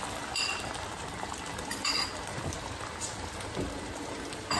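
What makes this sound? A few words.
eggs frying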